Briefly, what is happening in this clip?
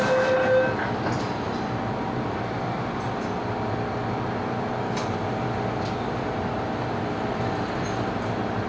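MTR Island Line M-Train heard from inside the car.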